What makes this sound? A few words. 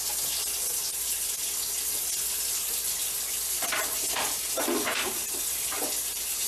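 faucet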